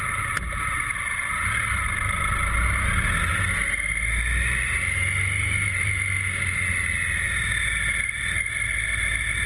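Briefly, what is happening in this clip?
Motorcycle engine running at low speed, heard from a camera mounted on the bike.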